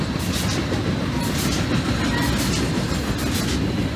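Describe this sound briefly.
Double-stack intermodal freight train rolling past: a steady low rumble of steel wheels on the rails, with scattered sharp clicks.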